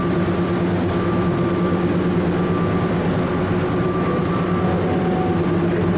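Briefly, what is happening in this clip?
Interior sound of the Atlanta airport Plane Train, a rubber-tyred automated people-mover car, running along its guideway: a loud, steady hum of running noise with several held tones from the drive.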